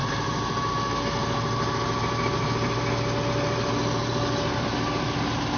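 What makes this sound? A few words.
tractor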